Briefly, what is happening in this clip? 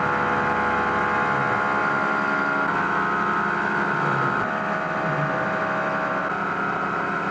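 Hobby CNC mill's spindle motor running at just above 4000 RPM while a 5.5 mm end mill cuts aluminium: a steady many-toned whine with cutting noise, its pitch shifting in small steps a few times.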